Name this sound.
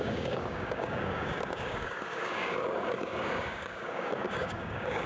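skateboard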